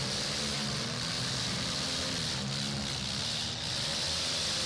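Demolition derby cars' engines running loud and revving, several at once, with no clear crash heard.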